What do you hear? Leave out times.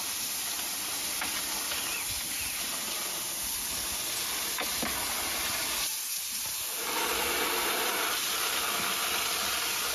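Water spraying from a garden hose.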